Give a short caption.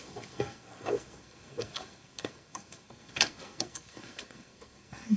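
Silhouette cutting machine's tool carriage being pushed along its rail by hand.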